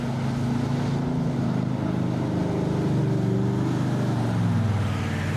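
Four-wheel-drive ute's engine running steadily under load as it ploughs through a muddy puddle, with water splashing and spraying off the vehicle.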